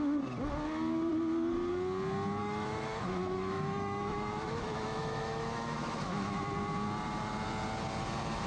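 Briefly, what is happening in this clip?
Sport motorcycle engine accelerating hard at high speed, the revs climbing and dipping briefly at two gear changes.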